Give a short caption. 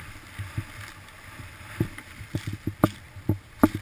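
Snow hissing and scraping under a person in snowshoes sliding seated down a snow slope.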